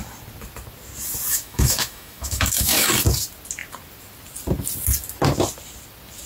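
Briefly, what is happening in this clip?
Loose paper pages of old children's picture books being handled and shuffled on a tabletop.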